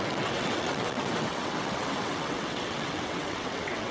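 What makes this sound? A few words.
water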